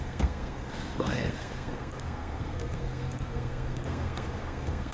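Computer mouse clicks and keyboard taps, a handful of sharp separate clicks over a steady low hum. About a second in there is one brief voice-like sound.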